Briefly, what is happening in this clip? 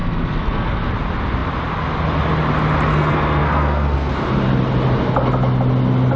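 GVB line 51 light-rail tram rolling in and braking to a stop, its electric drive humming low.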